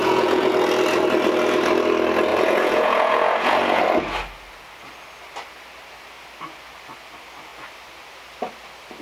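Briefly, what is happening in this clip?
Electric power saw cutting wood in two runs.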